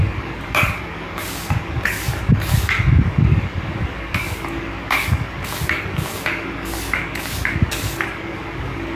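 Pump-spray bottle of makeup setting spray misting the face in about a dozen short hissing puffs, roughly one every half second.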